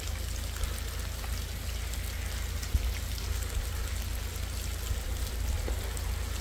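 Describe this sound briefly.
Rain falling steadily, a soft even patter with scattered sharper drop ticks, over a low steady rumble.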